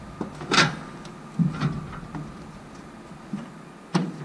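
Work boots stepping and hands grabbing on a pontoon boat's metal railing and step while someone climbs aboard: a handful of separate clunks and knocks, the loudest about a second in and another near the end.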